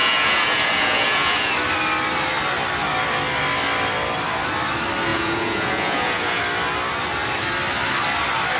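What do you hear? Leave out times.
Power tool motor running steadily.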